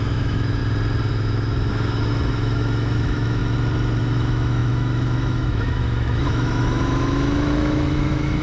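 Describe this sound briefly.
Royal Enfield Interceptor 650's parallel-twin engine and exhaust running under way.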